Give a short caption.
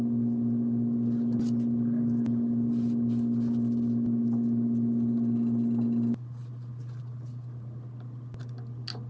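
Small tools clicking and tapping on phone parts over a low steady hum, with a short scraping rasp early on.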